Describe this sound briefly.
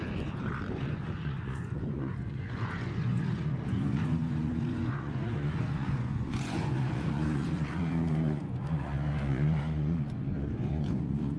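Several motocross dirt bike engines revving hard and shifting as they race around the track, their pitch repeatedly rising and falling.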